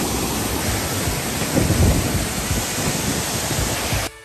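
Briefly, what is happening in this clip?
Waterfall rushing.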